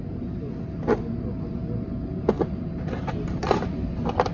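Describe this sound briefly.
Small machined metal parts (steel collars, bushings and brass fittings) clinking and clacking against each other and the plastic bin as they are picked up and handled. The clicks come irregularly.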